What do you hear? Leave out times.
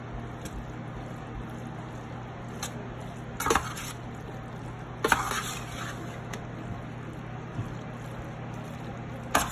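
A utensil folding and stirring cheesy elbow macaroni in a baking pan, scraping and clinking against the pan now and then.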